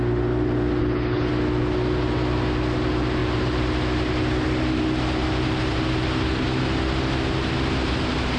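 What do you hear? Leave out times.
Can-Am Renegade 1000R ATV's V-twin engine, fitted with dual Two Brothers exhausts, running hard at high revs over 100 km/h, with wind rushing over the microphone.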